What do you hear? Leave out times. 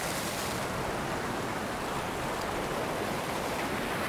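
Surf washing and breaking over reef rocks, with wind on the microphone.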